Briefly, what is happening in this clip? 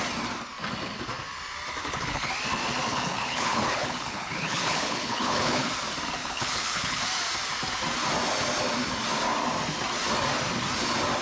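Corded drill with a paddle mixer churning stucco patch mix in a plastic bucket.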